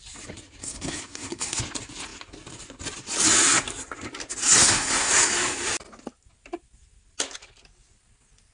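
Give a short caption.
Cardboard box and packaging of a toy RC tour bus being opened and unpacked: rustling and scraping of cardboard.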